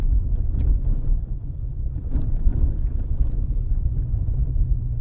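Off-road vehicle driving a rough dirt road: a steady engine and driving drone, with wind buffeting the microphone and a few light knocks.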